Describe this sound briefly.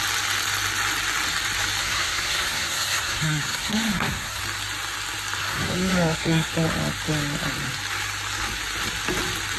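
Chinese cabbage and tuna sizzling in oil in a frying pan, stirred and tossed with a wooden spatula. A steady low hum runs underneath.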